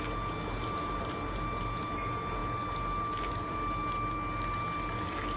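Molten metal pouring from a foundry ladle into sand moulds: a steady rushing noise with scattered sharp crackles, over a constant high-pitched whine.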